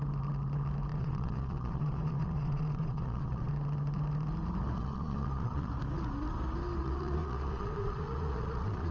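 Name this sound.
race car engine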